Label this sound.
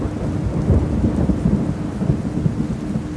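rain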